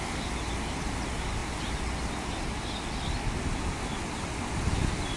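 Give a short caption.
Steady rushing of a flooded, fast-flowing muddy river swirling past concrete bridge piers.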